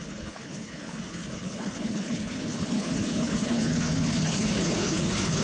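A motor engine running steadily, growing louder about halfway through and then holding.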